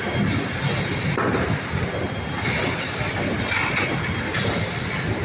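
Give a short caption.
Large automatic corrugated-box folder gluer running: a steady, dense mechanical clatter of rollers and belts as folded blanks feed through, with a few louder knocks.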